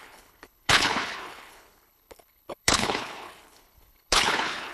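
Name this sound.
carbine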